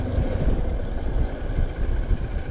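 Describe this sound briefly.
Moto Morini X-Cape 650 adventure motorcycle's parallel-twin engine running steadily while riding a gravel track, mixed with the rumble of tyres over gravel and stones.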